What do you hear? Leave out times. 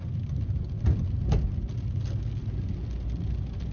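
Car driving on wet roads in rain, heard from inside the cabin: a steady low rumble of engine and tyres.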